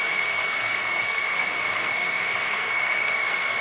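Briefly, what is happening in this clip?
Lockheed TriStar's Rolls-Royce RB211 turbofans running close by: a loud, steady roar with a high, even whine that holds without change.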